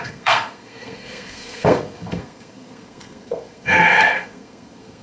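Short plastic clicks and knocks from a plastic water line being pushed hard into the push-in connector on a water ionizer's plastic housing, with a louder, longer handling noise about four seconds in. The line is not yet seated in the fitting.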